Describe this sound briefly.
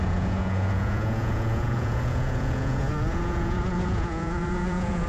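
Two-stroke Rotax Junior kart engine running on track at speed. Its note holds fairly steady.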